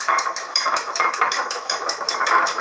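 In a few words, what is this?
fork and bowl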